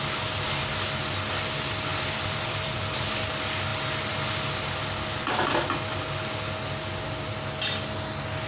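Tomato-onion masala sizzling in oil in a metal kadai, with a metal spatula stirring, and clinking and scraping against the pan in a short cluster a little after halfway and once more near the end.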